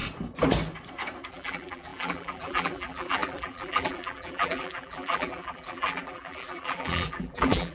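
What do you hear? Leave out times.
International Harvester hit-and-miss stationary engine running, with a steady quick clicking of its valve gear and mechanism as the flywheels coast.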